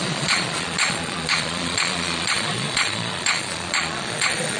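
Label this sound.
hammer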